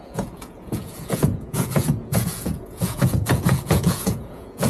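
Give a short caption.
Footsteps on the metal grating of a boot-cleaning station and the knock of its metal push-gates swinging.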